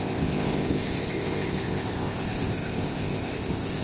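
Tractor-driven threshing machine running steadily under load as dry crop plants are fed in: a continuous mechanical drone with a fast, even low throb and a hiss of chaff and straw over it.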